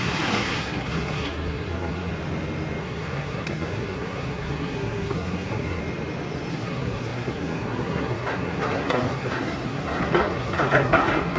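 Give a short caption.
A heavy engine running steadily with a low hum.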